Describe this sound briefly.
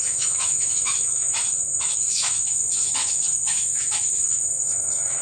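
Steady high-pitched chirring of crickets, with scattered faint clicks and taps.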